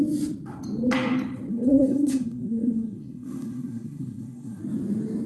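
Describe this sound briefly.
A bird cooing.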